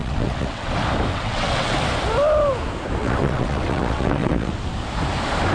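Lake Michigan waves crashing against a breakwater, with strong wind buffeting the microphone. A louder wash of spray comes about two seconds in.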